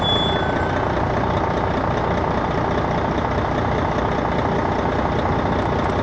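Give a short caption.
A 2002 MCI D4000 coach's Detroit Diesel Series 60 engine running under way, heard from the rear of the bus.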